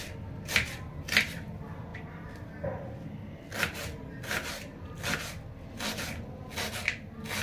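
Kitchen knife slicing a red onion on a plastic cutting board: a series of crisp cuts, each stroke ending in a tap on the board, about one to two a second with a short pause in the middle.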